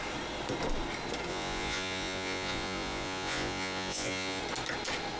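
Scattered sharp metallic clicks and knocks from a tube-flaring tool clamped in a bench vise, being worked and adjusted on 3/8-inch steel fuel line, about eight at irregular intervals.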